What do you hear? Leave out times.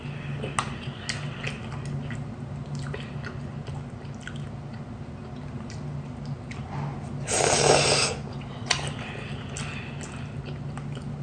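A boy chewing ramyeon noodles, with soft mouth clicks, and slurping them in.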